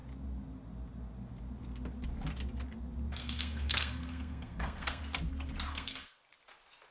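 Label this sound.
keys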